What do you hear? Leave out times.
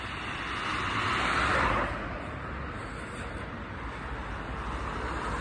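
Road traffic.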